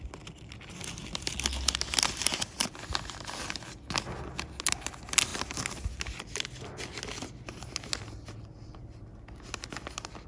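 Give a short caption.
Small clear plastic zip-lock bag crinkling and crackling as it is handled and a coiled fishing rig is slipped inside.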